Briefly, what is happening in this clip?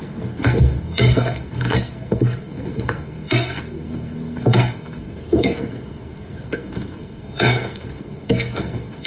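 Two metal spoons clinking and scraping against a ceramic plate as ice cream is chopped and folded, in irregular sharp clinks, some much louder than others.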